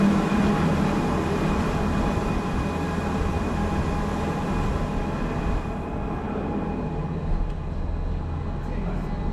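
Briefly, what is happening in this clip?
Electric cogwheel rack train of the Gornergrat railway running downhill, heard from aboard: a steady rumble of wheels and rack with a constant whine from the drive.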